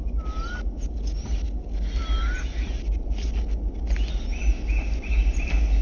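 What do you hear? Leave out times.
Birds calling over a steady low rumble.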